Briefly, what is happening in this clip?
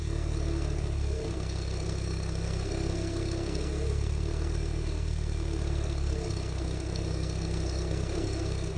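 VW 1.6-litre BSF four-cylinder petrol engine idling steadily shortly after a cold start, heard at the tailpipe through a decat exhaust with the catalytic converter removed. The engine is freshly overhauled.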